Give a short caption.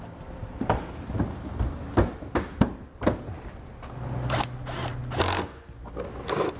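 Repeated short bursts of a cordless power driver running in screws, mixed with sharp clicks and snaps of plastic push clips and wiring connectors being pressed into place as a car's rear bumper cover is refitted.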